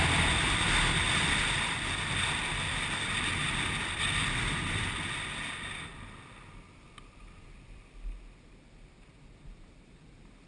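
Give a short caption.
Wind and road rush on a GoPro's microphone as a Yamaha FZ1 motorcycle rides along.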